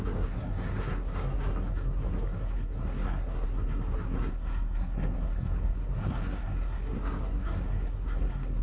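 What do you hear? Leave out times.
Road noise inside a moving vehicle: a steady low rumble with frequent rattles and knocks.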